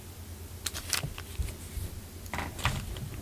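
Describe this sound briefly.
Packaging being handled: a few faint clicks and taps.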